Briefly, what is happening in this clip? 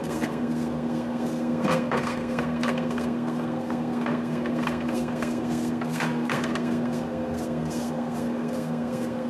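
A stiff brush scrubbing the painted metal body of a bottle jack in rapid back-and-forth strokes, with a few knocks of the brush against the metal.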